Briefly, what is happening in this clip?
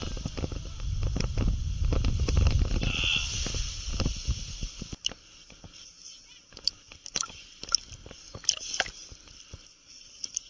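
Water rushing and a raft tube rumbling and scraping down a water slide, loud and dense.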